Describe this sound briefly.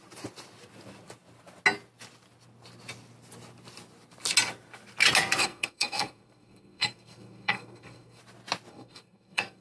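Metal brake pad hardware on an Infiniti G37S caliper clicking and clinking as the pads, retaining pin and spring clip are fitted by hand: scattered sharp metallic taps.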